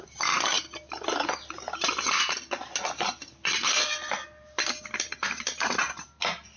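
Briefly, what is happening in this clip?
Shards of broken clay pots clattering and clinking against each other and a stainless steel bowl as they are piled in.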